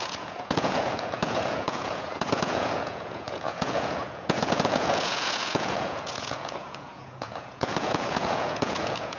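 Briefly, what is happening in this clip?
Aerial fireworks bursting one after another, a dense run of sharp bangs and crackles.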